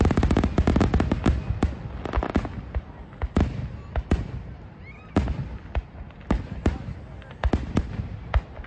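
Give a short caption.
Aerial fireworks shells bursting in a rapid, loud barrage of booms and crackles, with a few brief lulls between waves.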